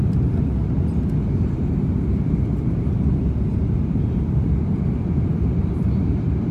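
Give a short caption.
Steady low roar inside the cabin of an Airbus A340-500 climbing out after takeoff: its Rolls-Royce Trent 500 engines and the rush of air over the fuselage, heard by the wing. The sound holds level throughout with no changes in thrust.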